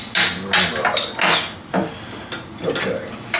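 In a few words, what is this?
fixture parts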